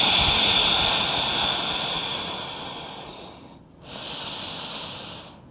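A woman breathing deeply and slowly while holding a seated forward fold: one long breath of about four seconds fading away, a shorter breath after a brief pause, and the next starting at the end.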